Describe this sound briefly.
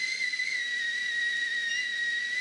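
Enamel stovetop whistling kettle at the boil, giving one continuous high whistle that wavers slightly in pitch, with a hiss of steam underneath.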